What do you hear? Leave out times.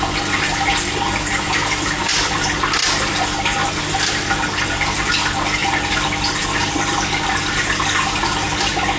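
Fish tank water trickling and dripping steadily over a low steady hum.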